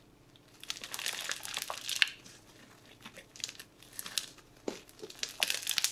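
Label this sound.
slime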